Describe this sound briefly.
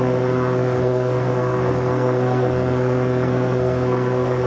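Osprey 2 amphibious seaplane's piston engine and propeller in flight, heard from inside the cockpit: a loud, steady drone with an unchanging pitch.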